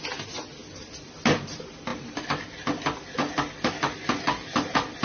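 A ladle stirring dal in a stainless-steel pot, knocking lightly against the sides about three times a second, after a single sharp metal clink about one and a half seconds in.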